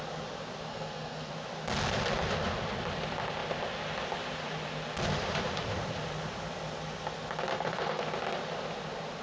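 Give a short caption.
Distant aerial fireworks shells bursting.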